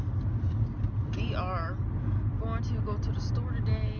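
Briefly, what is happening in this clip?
Steady low road and engine rumble inside a moving car's cabin, with faint talking now and then.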